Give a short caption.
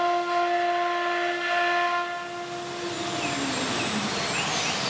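CNC router running: the spindle's steady high whine sits over a constant rushing hiss.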